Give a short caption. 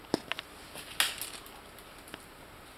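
Sharp snaps and crackles of stems and twigs breaking in dense undergrowth.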